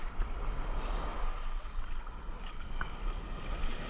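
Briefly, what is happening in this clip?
Sea surf washing and splashing around a swimmer in breaking waves, with a heavy low wind rumble on the phone's microphone.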